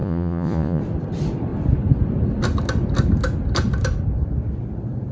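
Mid-1980s 52-inch Evergo Roma ceiling fan running on high speed: a steady low rush of moving air, with a quick run of sharp clicks about two and a half seconds in.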